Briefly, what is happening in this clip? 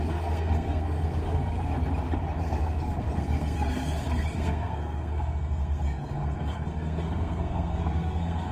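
Heavy diesel earthmoving machinery running steadily under load.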